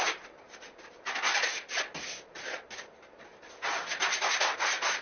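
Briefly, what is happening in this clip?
Hand-held sanding block rubbing over dried decorative plaster on a wall.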